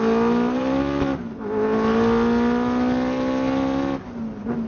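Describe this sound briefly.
Built, turbocharged Honda K20 four-cylinder heard from inside the Civic's cabin while accelerating hard. The engine note climbs steadily in pitch through each gear and drops sharply at each shift, several pulls in a row.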